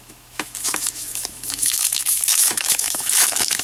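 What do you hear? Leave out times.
Foil trading card pack being torn open and crinkled by hand. A few light clicks come first.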